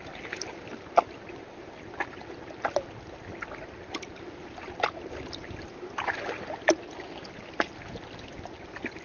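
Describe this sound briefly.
Water lapping gently and steadily against moored boats, with scattered irregular little slaps and clicks.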